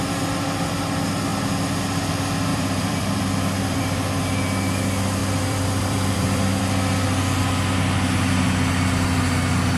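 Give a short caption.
John Deere 8800i self-propelled forage harvester working at full load chopping wholecrop rye: a steady heavy drone of its engine and chopping and blowing drum, with a John Deere tractor's engine pulling the silage trailer alongside.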